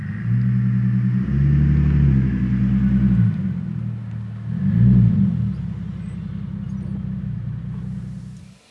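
Car engine with a low note as the sedan drives up, its pitch stepping up and down several times and loudest about five seconds in. It stops abruptly about a second before the end.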